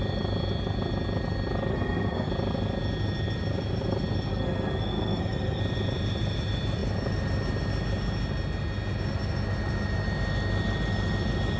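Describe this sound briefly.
Helicopter in flight, heard from inside the cabin: a loud, steady drone of engine and rotor with a strong low hum and a few steady high-pitched whines.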